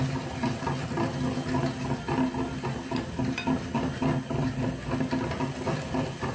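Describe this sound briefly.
Small motor-driven meat grinder starting up and running steadily, its auger turning with a fast mechanical rattle and hum.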